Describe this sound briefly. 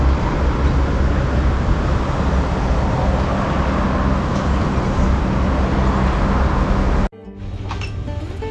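Steady road-traffic and car-engine noise with a strong low rumble.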